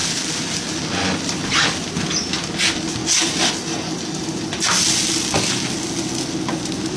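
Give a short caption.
Egg-in-a-hole toast frying on a flat griddle, a steady sizzle.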